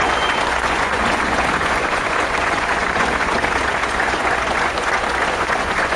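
A large outdoor crowd applauding steadily: a dense mass of clapping hands.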